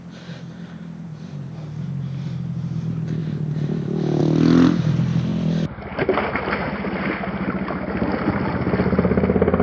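A motor engine drones steadily and grows louder, as if coming closer. Near the end, water splashes as a released pike kicks away from the angler's hands.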